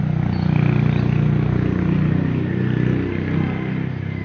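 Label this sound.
vehicle engine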